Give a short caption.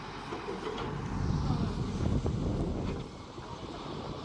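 Tata Hitachi Zaxis 220 LC crawler excavator's diesel engine running.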